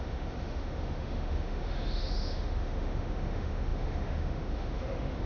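Outdoor ambience: a steady low rumble, with one short, shrill bird call about two seconds in.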